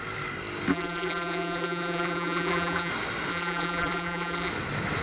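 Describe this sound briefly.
Small dirt bike engine running while riding, with wind noise on the microphone.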